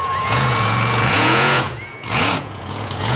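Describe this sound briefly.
A monster truck's big engine revving hard in about three surges, the pitch rising and falling with each burst of throttle.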